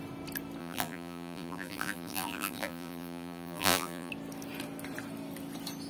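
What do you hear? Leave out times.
Plastic spatula stirring coconut milk and water in a metal pot.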